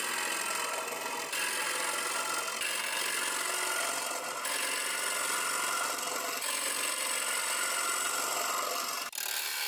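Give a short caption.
Hollowing tool cutting the inside of a spinning alder form on a wood lathe.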